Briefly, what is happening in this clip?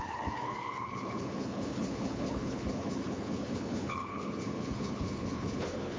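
Mechanical briquetting press running: a loud, steady mechanical din with irregular low knocks.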